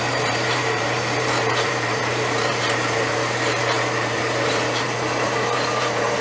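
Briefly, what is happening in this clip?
Horizontal metal-cutting bandsaw running steadily, its blade cutting through an aluminum block under flood coolant, over a constant motor hum.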